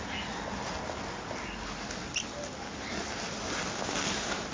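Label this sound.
cockatiel chick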